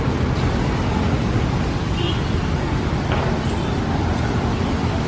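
Steady low outdoor rumble with no clear pitch, with a single faint click about three seconds in.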